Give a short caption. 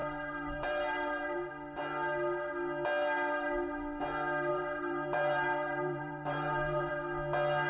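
Several church bells ringing together in a peal.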